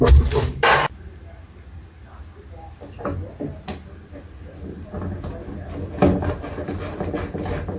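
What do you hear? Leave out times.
Handling of hose fittings: sharp clicks and clacks of a faucet quick-connect adapter and hose coupling.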